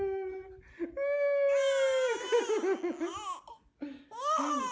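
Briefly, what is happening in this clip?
Newborn baby crying: three long wails.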